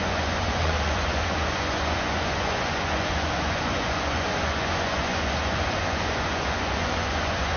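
Steady room noise: an even hiss with a low hum underneath, unchanging throughout, with no distinct events.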